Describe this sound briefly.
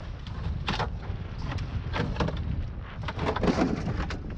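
Wind buffeting the microphone with a steady low rumble, over irregular knocks and clatters of handling inside a small fishing boat.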